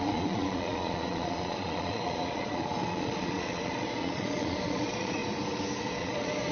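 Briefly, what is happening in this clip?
PE prestressed corrugated pipe extrusion line running: a steady mechanical hum of several held tones over an even machine noise.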